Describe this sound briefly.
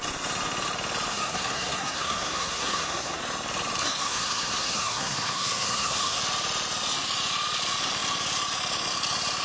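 Large circular saw blade on a homemade bench sawmill ripping a squared wooden timber lengthwise, over a steady whine from the spinning blade.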